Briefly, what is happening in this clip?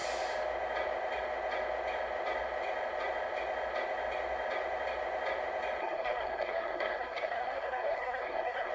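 Diesel truck engine sound idling steadily, as reproduced for a 1/14 scale RC tractor unit.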